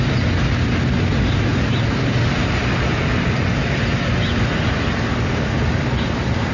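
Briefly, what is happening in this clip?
Rolling thunder rumbling low and slowly fading away, over the steady hiss of rain.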